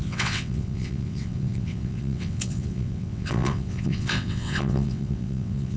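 Serving spoon scraping against a metal mixing bowl while scooping cooked, flaked salmon. There is one short scrape about half a second in, then several quick scrapes and clinks around three and a half to four and a half seconds in, over a steady low hum.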